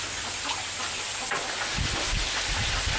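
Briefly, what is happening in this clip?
Scattered clicks, taps and rustles of hands working electrical fittings and cable: a bulb in its socket, wiring along the roof beams, a wall switch.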